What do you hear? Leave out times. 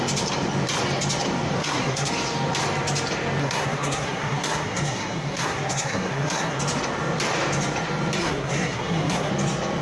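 Automatic stuffed-pasta forming machine running as it makes casoncelli.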